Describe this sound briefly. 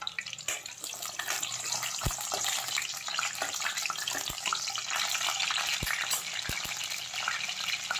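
Green chillies, curry leaves and coriander frying in hot oil in an aluminium kadhai.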